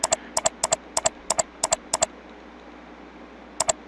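Computer mouse button clicked repeatedly at about three clicks a second for a couple of seconds, each click a quick press-and-release pair. After a pause comes one more click near the end.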